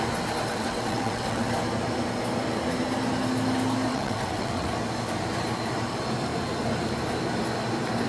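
Steady outdoor background noise, with a faint low hum that swells and fades between about a half and four and a half seconds in, and a faint click near the end.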